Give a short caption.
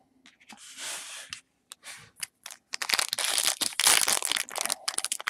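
A foil trading-card pack (Topps Chrome) being torn open by hand. There are a few short, soft rustles.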